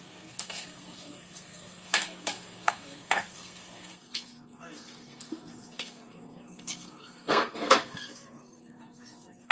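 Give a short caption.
Metal spatula clinking and scraping against an aluminium wok while stirring and scooping the sauce, vegetables and fish: irregular sharp clinks.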